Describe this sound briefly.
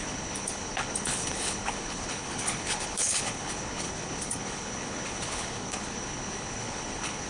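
Laptop in a hard plastic snap-on case being handled: a few faint sharp clicks and taps.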